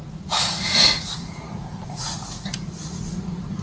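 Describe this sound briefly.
A car key jangling and clicking into the ignition lock of a VW Golf 4 diesel.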